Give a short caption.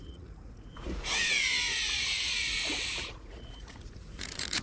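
Fishing reel during a cast.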